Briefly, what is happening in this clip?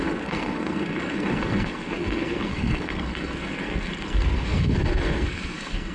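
Wind buffeting the microphone over the rolling tyre noise of a mountain bike on asphalt.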